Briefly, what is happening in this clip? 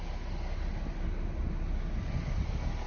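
DAF XF 480 truck's PACCAR MX-13 six-cylinder diesel engine idling steadily with a low rumble.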